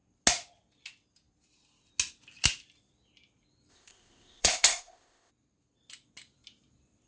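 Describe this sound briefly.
Plastic toy pistol's trigger mechanism being clicked over and over.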